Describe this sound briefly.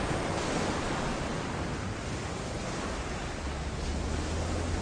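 Ocean surf breaking and washing over rocks, a continuous rush that swells in surges.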